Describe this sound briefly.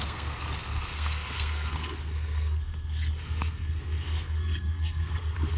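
Traxxas TRX-4 RC crawler's electric motor and drivetrain whining as the truck drives over grass and up a wooden ramp, the pitch wavering with the throttle, over a steady low rumble.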